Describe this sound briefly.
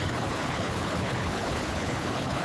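River water rushing steadily, an even, unbroken noise of running water.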